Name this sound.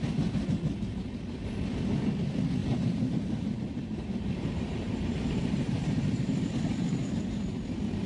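passenger train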